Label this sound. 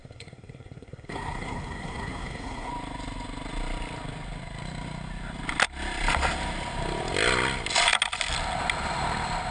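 motorcycle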